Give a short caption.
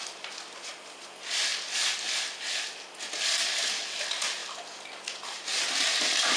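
A tube toy knocking, rolling and clattering on the floor as a German Shepherd noses and paws at it, in irregular bouts of knocks and scrapes with short pauses between.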